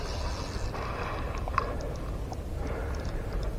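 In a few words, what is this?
fishing reel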